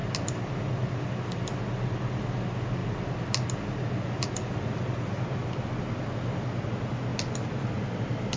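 Computer mouse button clicking several times at uneven intervals, each click a quick double tick of press and release, over a steady low hum.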